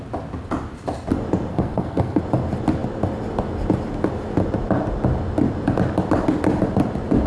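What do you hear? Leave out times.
Fingertips tapping rapidly and unevenly on a closed laptop lid, fingering a piano piece without a keyboard.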